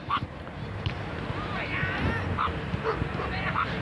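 A dog barking a few short, separate times in the distance over open-air background noise.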